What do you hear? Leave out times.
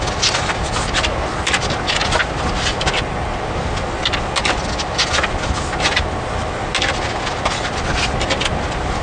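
Paper pages of a sewn notebook insert being flipped up and creased by hand and with a bone folder.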